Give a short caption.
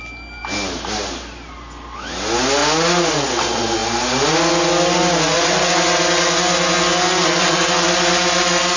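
DJI Phantom 3 Advanced quadcopter's four motors and propellers running.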